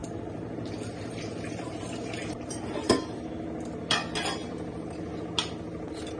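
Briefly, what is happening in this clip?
Kitchen utensils and dishes clinking and clanking as someone works at a counter: scattered sharp knocks.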